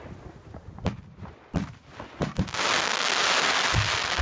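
Zambelli aerial fireworks shells going off: several sharp bangs, then a dense crackling hiss from glittering stars for about two seconds, cutting off suddenly near the end with one more thud inside it.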